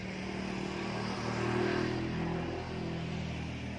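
A motor vehicle passing by: its engine and road noise grow louder to a peak about one and a half seconds in, then fade away.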